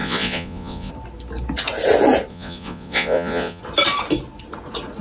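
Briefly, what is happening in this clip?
Noodles of chicken thukpa being slurped from the bowl.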